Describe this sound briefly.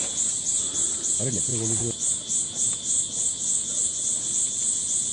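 Insects calling.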